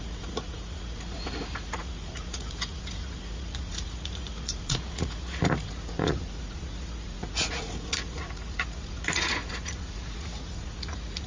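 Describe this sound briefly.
Hard plastic model-kit parts of a Gundam leg clicking and snapping as they are handled and pressed together.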